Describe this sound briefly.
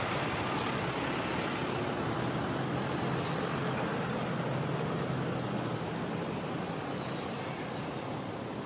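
Steady rushing background noise of road traffic.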